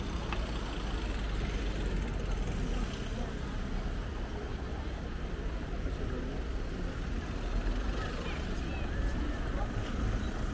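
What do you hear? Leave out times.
Street traffic: cars driving past over a cobblestone road with a steady low rumble, and people's voices nearby.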